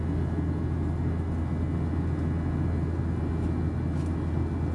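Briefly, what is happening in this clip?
Loud, steady cabin drone of a Boeing 737-700 in flight, heard from a window seat beside the wing: the CFM56-7B engines and airflow make a low hum, with faint steady whining tones above it.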